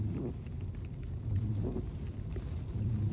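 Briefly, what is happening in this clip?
Heavy rain pelting a car's windshield and body at highway speed, heard from inside the cabin over steady tyre and road noise.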